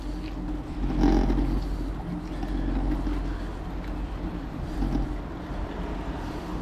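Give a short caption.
Wind and road noise on a moving action camera's microphone.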